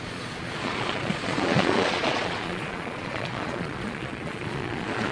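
Shallow seawater washing and lapping: a steady rushing noise that swells and eases, loudest about two seconds in.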